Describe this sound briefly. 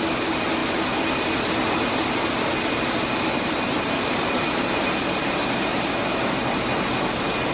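Wärtsilä 8L50DF eight-cylinder in-line dual-fuel marine engine running, heard close up in the engine room as a loud, steady, unchanging mechanical noise with a thin steady whine above it.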